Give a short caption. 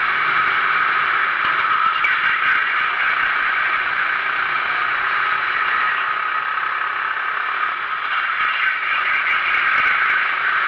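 Onboard sound of a Sodi RT8 390cc four-stroke rental kart at racing speed: engine noise mixed with wind rush and the rattle of the camera mount shaking on the kart, a steady noisy rush with no clear engine note.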